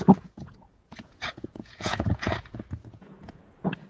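Irregular clicks, knocks and rustling, with a short rustle near the middle, picked up by an open microphone on a video call.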